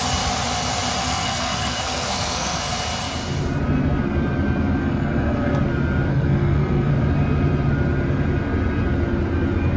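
Tractor pulling a seed drill across the field, heard outdoors as a steady rushing noise. About three and a half seconds in it gives way to the steady drone of a tractor engine heard from inside the cab.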